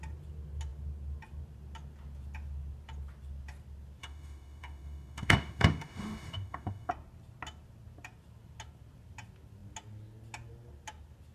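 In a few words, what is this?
wall clock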